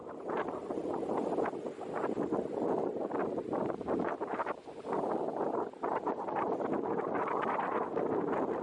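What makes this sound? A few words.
wind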